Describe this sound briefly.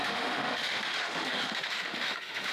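Rally car driven fast on a gravel road, heard from inside the cabin: a dense rattle of loose stones hitting the underbody and wheel arches over loud tyre noise, with the engine running underneath.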